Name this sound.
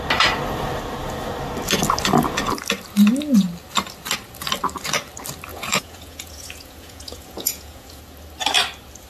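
utensils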